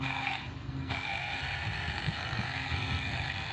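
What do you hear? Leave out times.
Cordless handheld washing water gun's battery pump motor running steadily as it sprays.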